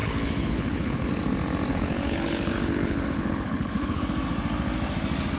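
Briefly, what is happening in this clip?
A long column of Vespa scooters riding past one after another, their small engines running continuously.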